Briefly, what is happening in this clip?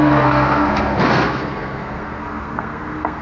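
Road traffic passing one vehicle at a time, each pass a swell of tyre and engine noise that rises and fades.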